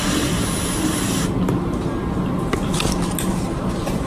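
Someone eating macaroni and cheese from a fork: a few faint clicks and rustles about halfway through, over a steady low room hum.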